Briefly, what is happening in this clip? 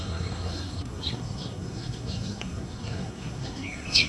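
Birds chirping, many short high calls scattered through, with a few quick runs of falling notes, over a faint steady high-pitched tone.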